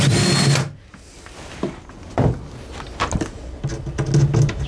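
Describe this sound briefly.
Cordless drill boring out a stripped hinge-screw hole in a wooden cabinet side, widening it to take a dowel.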